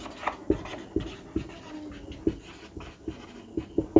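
Marker pen writing on a whiteboard: faint, irregular short strokes and taps as letters are written.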